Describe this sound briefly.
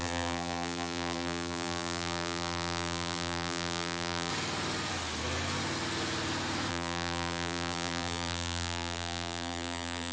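Off-road trial truck's diesel engine running hard under load as the truck churns through deep wet sand, its revs dipping and climbing back several times.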